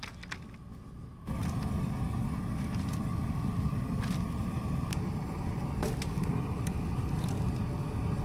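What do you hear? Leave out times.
A John Deere 755 compact tractor's small diesel engine idling steadily while warming up.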